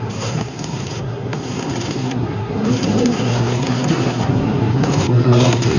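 Stick (arc) welder crackling and sizzling as a weld is laid around the bore of a Cat motor grader's centre-pin housing, in runs of about a second that break off and restart several times.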